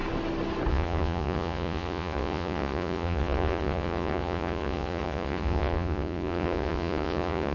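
Wind buffeting the microphone in gusts every couple of seconds over the steady rush of a motorboat under way, its engine and churning wake running underneath.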